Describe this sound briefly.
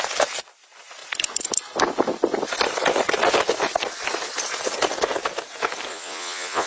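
Irregular metallic clicks and clinks of a wrench and loose rocker-arm parts being worked on a two-cylinder diesel engine's cylinder head.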